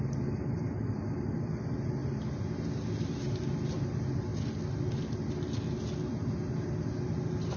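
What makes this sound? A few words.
frying oil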